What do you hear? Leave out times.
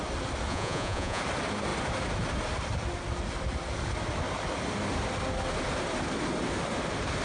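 Small waves breaking and washing up the shore in a steady surge, with gusts of wind rumbling on the microphone.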